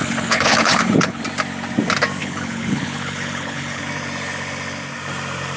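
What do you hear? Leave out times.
Kubota RX-202 mini excavator's diesel engine running steadily as the machine digs, with scattered knocks and clanks.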